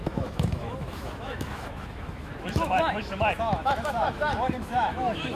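Football kicked on an artificial-turf pitch, the loudest kick about half a second in, with a few lighter knocks. From about halfway on, players shout short, repeated calls.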